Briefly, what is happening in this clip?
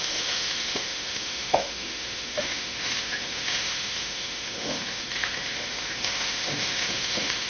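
Sliced red and green bell peppers and onions sizzling in a hot oiled grill pan as they are laid in one by one with metal tongs. Scattered light clicks and knocks of the tongs and pieces on the pan run through the steady hiss.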